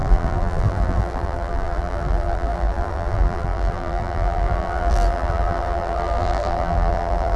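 Freight train hauled by two Union Pacific diesel locomotives approaching: a steady diesel engine rumble with a held droning tone, mixed with the rolling noise of the train.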